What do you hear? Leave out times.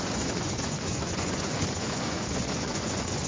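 Outboard boat engines running at speed: a steady loud drone mixed with wind and water rush.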